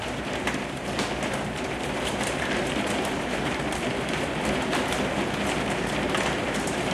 Night Rain on an Indoor Skylight
An evening rain recorded from living room indoors on a Zoom H4N - cleaned up in Audacity. Enjoy!